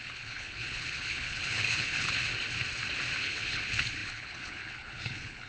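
Snowboard sliding and carving over packed snow: a steady scraping hiss that swells in the middle, over low wind buffeting on the helmet camera's microphone. A couple of sharp clicks right at the start.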